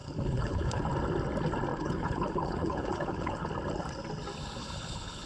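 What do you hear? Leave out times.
A scuba diver breathing underwater through a regulator.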